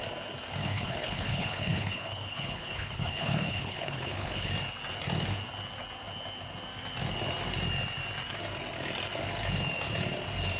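Electric hand mixer running steadily, its beaters creaming margarine and brown sugar in a plastic bowl, with a steady high whine over the motor hum.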